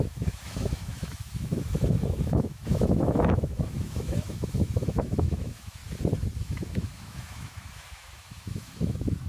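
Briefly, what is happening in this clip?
Wind buffeting the microphone: a low, irregular noise that rises and falls in gusts.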